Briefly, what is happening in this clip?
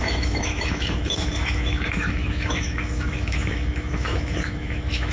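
A cat crunching dry kibble picked off a plastic feeding mat: faint, irregular crunches and clicks.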